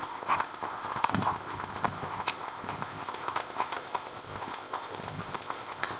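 Horse's hoofbeats on a forest path under a rider, a steady run of short clicks and knocks.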